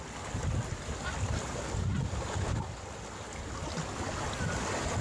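Wind gusting against the microphone in irregular low rumbles over a steady hiss of the sea.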